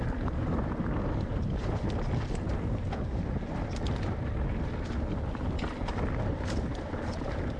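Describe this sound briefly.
Wind buffeting the action-camera microphone and tyres rumbling over a dirt forest trail as a Husqvarna MC5 electric mountain bike is ridden along, with scattered knocks and rattles from the bike over bumps.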